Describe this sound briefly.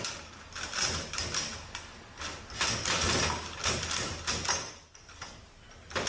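Irregular metallic clicking and clattering from a ZF 5HP24 automatic transmission's A clutch hub being turned and worked down into the clutch drum until it seats.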